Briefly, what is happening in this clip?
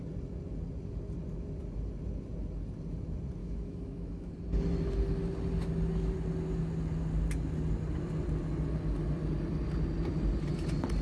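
Cabin noise of an Airbus A330 rolling out on the runway after touchdown: a steady low rumble of wheels and engines.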